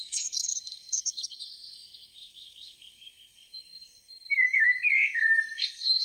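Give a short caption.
Songbirds singing in bursts of quick chirps and warbling trills.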